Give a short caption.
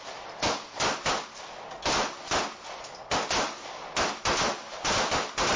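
Pistol gunfire from a line of shooters firing at once: many sharp shots in quick, irregular succession, often overlapping, each trailed by a short echo.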